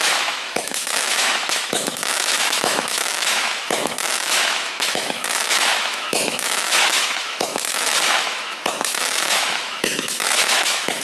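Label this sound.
firework cake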